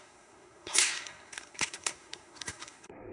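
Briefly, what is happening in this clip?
Nova Freedom .22 PCP air rifle firing.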